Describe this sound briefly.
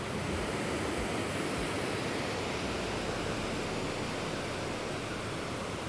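Mitte Waterfalls' wide cascade roaring: a steady rush of falling water.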